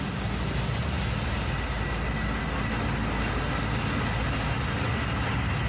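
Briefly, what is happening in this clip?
Steady low rumble of a moving motor vehicle, running evenly without breaks.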